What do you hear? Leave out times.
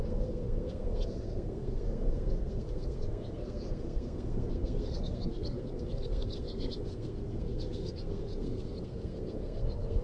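Wind whistling through the open doors and sagging window frames of an old wooden house, a low wavering moan that swells and fades over a rumble of wind.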